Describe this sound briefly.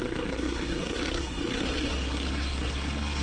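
Suzuki LTZ sport quad's single-cylinder four-stroke engine running under throttle on sand trails.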